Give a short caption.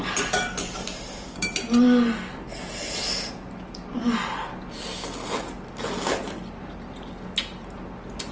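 Instant noodles being slurped up in several quick hissing pulls, with metal chopsticks and a spoon clinking against the bowl.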